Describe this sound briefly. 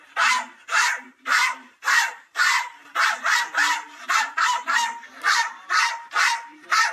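A man barking like a dog into the microphone.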